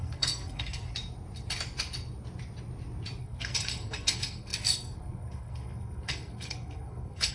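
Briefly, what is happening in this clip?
Small metal hand tools and parts clinking and clicking irregularly, many light knocks spread through the whole stretch, over a steady low hum.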